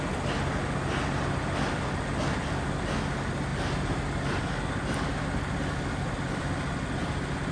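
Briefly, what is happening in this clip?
A steady low engine drone.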